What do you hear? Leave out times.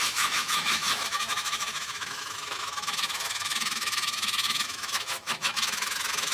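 Hand sanding along the carved spiral groove of a cherry walking stick.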